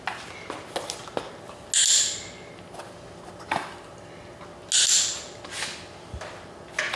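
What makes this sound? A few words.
clicker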